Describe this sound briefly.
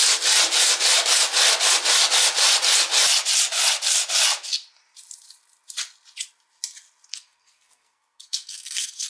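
Silicon carbide sandpaper rubbed by hand against a metal jaw piece of an old wrench in quick back-and-forth strokes.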